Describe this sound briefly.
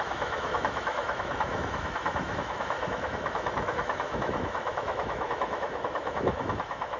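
Crawler bulldozer's diesel engine running under load as it pushes snow with its blade, with the clatter of its steel tracks.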